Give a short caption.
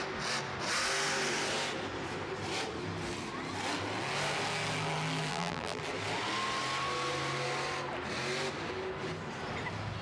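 Monster truck engines running loud, revving up and down as the trucks drive around a dirt arena; the pitch rises and falls repeatedly.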